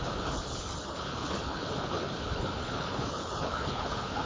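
Covered sliding-wall freight wagons rolling past on the next track: a steady rumble of steel wheels on rail, with a brief high squeal about a second in.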